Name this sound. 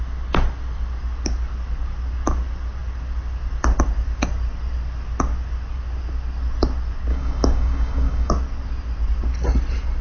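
clicks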